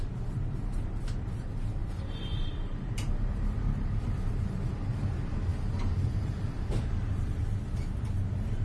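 Plastic parts of a Xerox WorkCentre copier being handled as an internal assembly is slid out of the open machine: a few sharp clicks and a brief squeak, over a steady low rumble.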